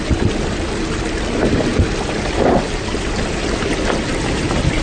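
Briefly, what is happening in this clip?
Radio-controlled scale rock crawler creeping over rock, under a steady hiss.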